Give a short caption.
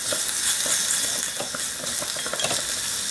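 Food sizzling in a small ceramic pot on a miniature stove while a tiny wooden spoon stirs it, scraping and tapping against the pot.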